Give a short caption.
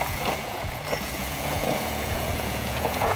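Toyota Land Cruiser 80-series engine running at low revs while the truck crawls over loose rocks, with gravel crunching and stones clicking under the tyres.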